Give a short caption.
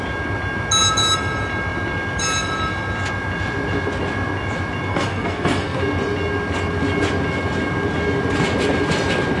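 Amtrak passenger train approaching and passing.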